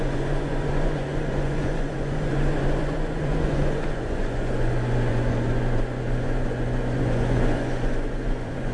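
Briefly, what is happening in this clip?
Honda GL1800 Goldwing's flat-six engine pulling away from a stop.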